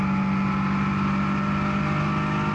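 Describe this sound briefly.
BMW E36 M3 race car's straight-six engine under load at speed, heard from inside the stripped, caged cabin.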